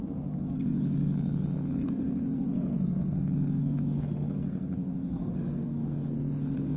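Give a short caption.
An engine running at a steady idle: a low, even hum that holds for the whole stretch.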